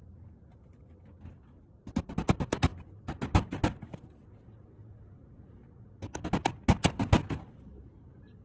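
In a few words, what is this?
power drill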